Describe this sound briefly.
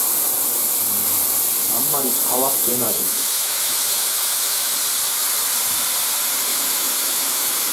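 Mirable shower head fitted with a Tornado Stick cartridge spraying at full tap flow into a bathtub.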